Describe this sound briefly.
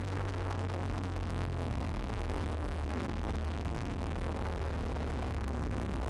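Motorcycle engine and heavy wind rush on an onboard camera's microphone, very loud throughout.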